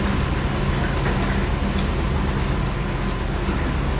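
Heavy-haul truck engine running steadily close by, a constant low drone.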